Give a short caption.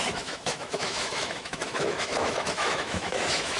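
Handling noise from plastic edge pieces being pressed and fitted onto an expanded-polystyrene beehive top: an irregular run of small clicks, knocks and rubbing scrapes.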